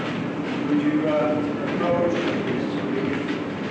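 Indistinct talk from several people in a large, reverberant room, with no clear words.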